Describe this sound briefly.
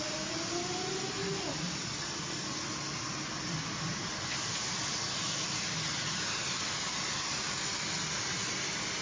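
Steady hiss of compressed air from an industrial robot's vacuum suction-cup gripper holding a glass windscreen.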